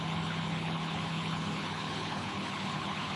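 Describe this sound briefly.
A belt-driven abrasive wheel running with a steady motor hum while a stainless steel knife blade is ground against it, giving a continuous grinding hiss.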